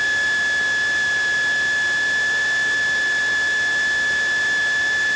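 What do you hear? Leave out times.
Steady high electrical whine from the Cessna 172's alternator, picked up in the intercom recording.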